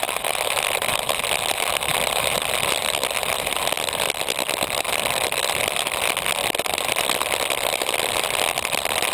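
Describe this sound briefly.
Steady rush of wind on the camera mic and roar of urethane wheels rolling on asphalt as a downhill gravity board descends at speed, near 50 mph.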